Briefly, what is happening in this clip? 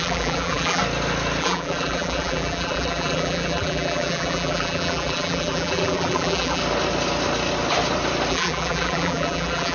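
DR K28 Pro log splitter's small gas engine running at a steady speed, with about a dozen sharp cracks and knocks as hardwood rounds are split and the pieces strike the steel table.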